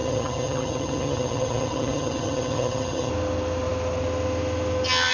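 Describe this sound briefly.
Jointer running at speed with a steady hum.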